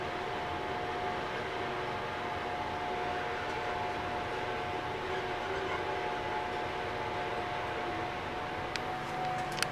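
Steady mechanical hum with a faint, constant whine around a Mitsubishi traction elevator, and a few sharp clicks near the end.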